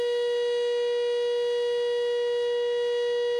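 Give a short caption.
Pole-mounted electromechanical fire-station siren winding up.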